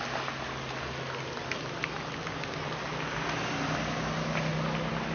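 Cars driving slowly past with their engines running at low revs, a steady low engine hum under a wash of street noise.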